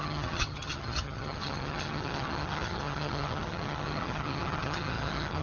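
Steady rushing noise with a low rumble that grows louder toward the end, over a few small metallic clicks and taps as an RCA jack's nut and washer are tightened onto the strobe light's metal case.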